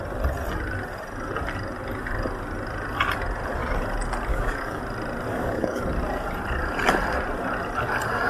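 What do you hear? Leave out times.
Street ambience with passing vehicle traffic, a steady rumble broken by a few sharp clicks and knocks.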